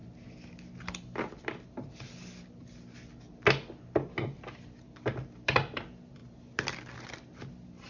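Tarot cards being swept up off a wooden desktop and knocked together into a deck: a dozen or so short taps and slaps at uneven intervals, the loudest about halfway through, over a faint steady hum.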